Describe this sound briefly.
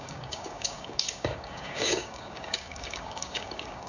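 Close-up eating sounds of a person chewing spicy braised fish.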